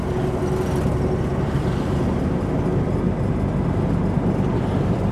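Tuk-tuk (auto-rickshaw) engine running steadily while riding, heard from inside the open cab, with road and passing traffic noise around it.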